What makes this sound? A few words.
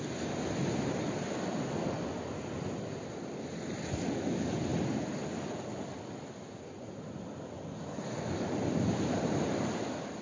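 waves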